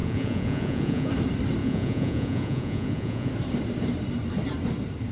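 Electric commuter train (an ex-JR KRL multiple unit) rolling along the platform close by: a steady rumble of wheels and running gear.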